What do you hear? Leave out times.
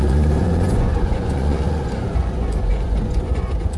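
Citroën 2CV's small air-cooled flat-twin engine running steadily, with scattered light rattles and clicks over it.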